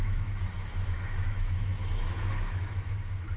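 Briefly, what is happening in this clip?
Steady low rumble of a city bus driving in traffic, picked up by a camera mounted outside on the bus's front, with wind and road noise on the microphone.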